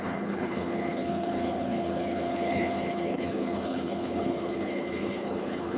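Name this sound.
motor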